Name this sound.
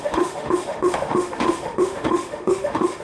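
pressure sprayer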